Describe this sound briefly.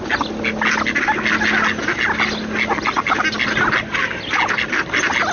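A flock of mallard ducks quacking and chattering, many calls overlapping without a break.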